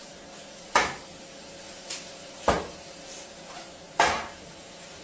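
Three knocks of tall platform-heel boots stepping on a tiled floor, about a second and a half apart, each dying away quickly.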